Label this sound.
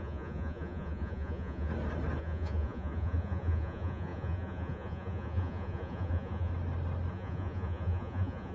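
hum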